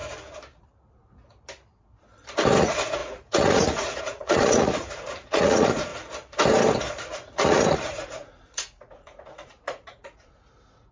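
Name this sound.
chainsaw starter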